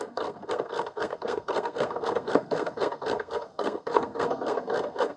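Rotary selector dial on an OXO Brew conical burr coffee grinder being turned steadily, clicking through its detents in a quick run of small clicks, several a second, as the grams setting counts up.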